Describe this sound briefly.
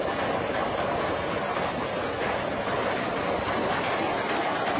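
Water gushing from a tubewell's wide discharge pipe and splashing into a concrete tank: a steady, loud rush.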